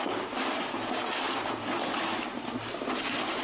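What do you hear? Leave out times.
Hands handling a lamp shade and fitting a small knurled ball onto a threaded bracket stud inside it.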